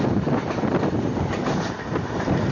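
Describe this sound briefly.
Passenger train carriages running along the track, heard from an open carriage window: a loud, steady rush of running noise with frequent small knocks.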